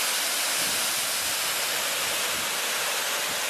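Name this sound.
fountain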